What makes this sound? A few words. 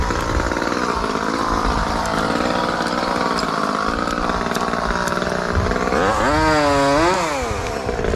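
chainsaw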